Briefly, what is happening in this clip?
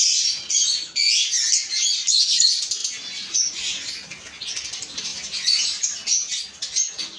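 Blue masked lovebirds chattering in a nest box, a dense, rapid, high-pitched twittering that goes on almost without a break.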